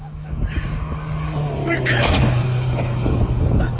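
A car's engine running with a steady low hum, voices over it, and a louder burst of sound a little over two seconds in.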